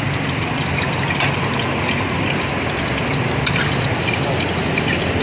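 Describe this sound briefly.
Eggs frying in hot oil in a wok, a steady sizzle, over the low hum of the stall's burner. A few sharp clicks of a metal spatula against the pan and the plastic container as noodles are scooped out.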